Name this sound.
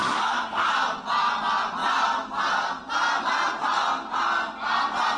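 group chant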